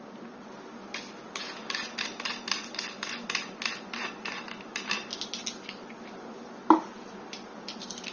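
Small metal parts of a telescopic baton's handle end cap being worked loose by hand: a quick run of light metallic clicks and ticks for several seconds, then one sharp metallic clink about six and a half seconds in, and a few more light clicks.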